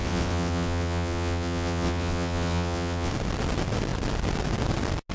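Loud, steady static hiss across the whole range, with no pitch or rhythm, cutting out for a split second near the end.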